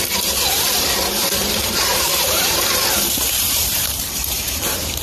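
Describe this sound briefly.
Small electric RC rock crawler working over rock and dry leaves: a faint motor whine rising and falling with the throttle.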